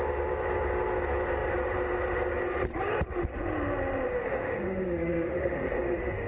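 Zipline trolley pulleys whining along the cable over wind rumble on the microphone. Two sharp knocks come about two and a half seconds in, then the whine falls in pitch as the trolley slows at the landing.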